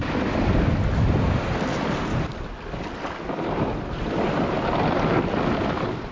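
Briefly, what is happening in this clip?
Wind buffeting the microphone, with small waves lapping on a shingle shore.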